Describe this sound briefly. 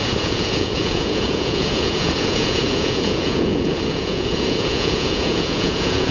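Motorcycle ridden with the microphone on the rider's helmet.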